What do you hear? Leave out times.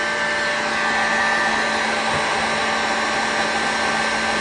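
Electric heat gun running steadily: a steady whine over the rush of air from its fan. It is blowing hot air onto a model engine's piston to loosen the piston pin so it can be tapped out.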